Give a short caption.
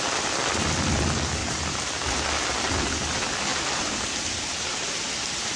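Heavy rain pouring steadily and falling on an umbrella.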